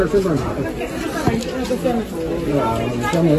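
Background chatter: other people talking, fainter than a close voice and not clearly made out.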